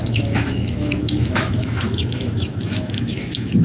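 A kitten chewing and biting pieces of fish, a run of irregular small wet clicks and crunches, over a low steady hum. A slightly louder low sound comes near the end.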